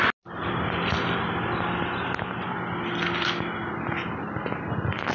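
Steady background noise of a coin laundry with a low hum and a few light clicks and knocks, broken by a short cut to silence less than half a second in.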